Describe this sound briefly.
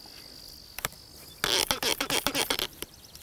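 Hand trigger spray bottle squirting water in three quick runs of several pumps each, separated by pauses, wetting a soil sample in the palm until it is saturated.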